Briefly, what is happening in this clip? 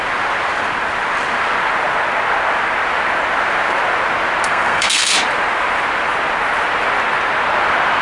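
Steady outdoor hiss.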